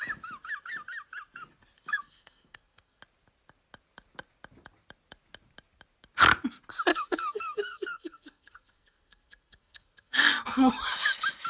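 A person laughing hard in high-pitched fits: one bout at the start, a loud one about six seconds in, and another from about ten seconds in, with quieter breathy laughter pulsing in between.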